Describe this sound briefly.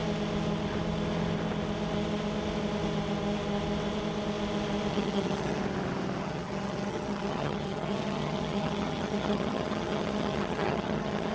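Multirotor drone's electric motors and propellers whining steadily right at the onboard camera.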